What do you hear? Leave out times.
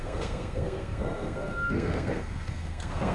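New York City subway train running through a tunnel, heard from a camera mounted outside the car: a steady loud rumble of wheels on rail with a few sharp clacks and a faint high wheel squeal.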